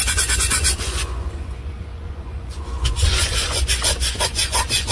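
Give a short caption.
Fingertips rubbing over glitter on a tumbler in quick, even strokes, smoothing it down.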